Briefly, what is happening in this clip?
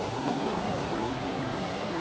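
Surf of a rough sea breaking on the beach: a steady rush of waves.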